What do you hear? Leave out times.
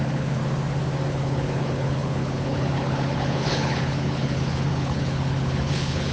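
Diesel locomotives at the head of a double-stack intermodal freight train approaching under power, their engines a steady low drone that grows gradually louder.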